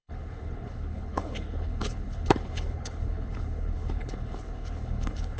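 Tennis ball struck by rackets and bouncing on a hard court during a rally: a run of sharp pops, the loudest about two and a half seconds in, with shoe scuffs over a low steady rumble. The sound cuts out for a moment under half a second in.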